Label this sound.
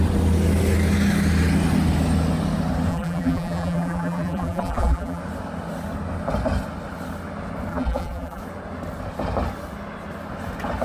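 vehicle engine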